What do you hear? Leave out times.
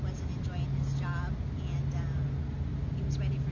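A woman talking at length over a steady low hum.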